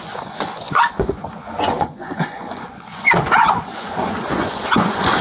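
Cornered feral dog giving a few sharp barks, the loudest about three and a half seconds in, while blankets and bedding rustle around a catch-pole snare.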